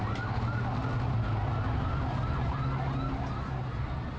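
A siren wavering up and down in pitch a few times a second, over a steady low hum.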